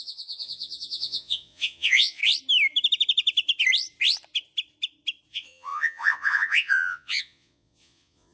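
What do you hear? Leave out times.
White-rumped shama (murai batu) singing loud, varied phrases of rapid buzzy trills, sweeping whistles and sharp clicking notes, with short pauses between them. Two of the phrases are long buzzy trills.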